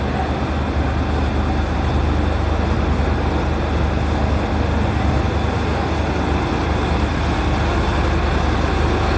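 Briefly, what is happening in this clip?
Diesel railcar idling at the platform: a steady low engine drone with hiss.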